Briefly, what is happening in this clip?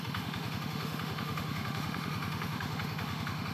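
Two-wheel hand tractor's single-cylinder diesel engine running steadily with a rapid, even chugging beat as it works the tractor's cage wheels through the paddy mud.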